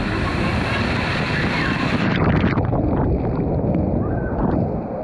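A waterfall pouring and splashing onto the pool surface close by, a loud steady rush of falling water. About two seconds in, the sound turns duller.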